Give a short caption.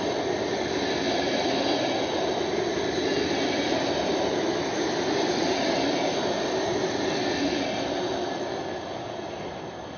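Aeroexpress ESh2 double-deck electric multiple unit passing close at speed.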